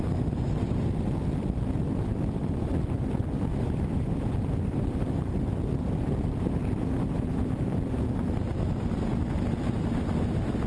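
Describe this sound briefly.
Model airplane's motor and propeller running at a steady pitch with heavy wind rush over the wing-mounted camera.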